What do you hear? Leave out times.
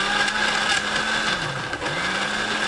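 Countertop electric blender grinding shallots, garlic, ginger and turmeric into a wet spice paste.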